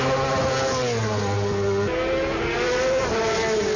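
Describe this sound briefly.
Road-racing motorcycles at full throttle, engine notes climbing and dropping again and again as the riders change gear.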